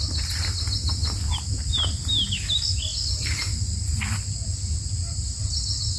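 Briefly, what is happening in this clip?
Outdoor rural ambience: birds calling in repeated short chirps and quick falling whistles over a steady, high-pitched insect drone, with a faint low rumble beneath.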